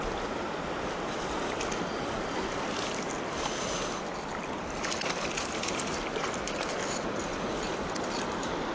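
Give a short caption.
Steady rush of flowing river water, with a few sharp splashes scattered through it from a hooked trout thrashing at the surface.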